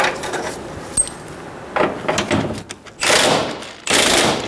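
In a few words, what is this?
power tool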